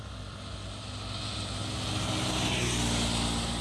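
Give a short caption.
Road traffic passing on a highway: cars and motorbikes approach, swish past and fade away one after another over a low engine hum.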